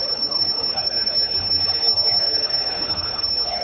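Distant voices of players and spectators calling out around a football pitch, over a steady high-pitched whine.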